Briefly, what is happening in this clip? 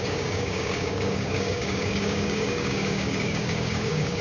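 A machine engine running steadily with a constant drone, under the rustle and rattle of fried peanuts and dried chillies being stirred by hand in a plastic basin.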